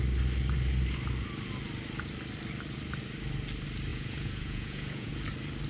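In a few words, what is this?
motor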